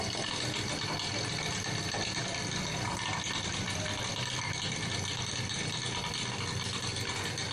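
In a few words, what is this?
pop-pop boat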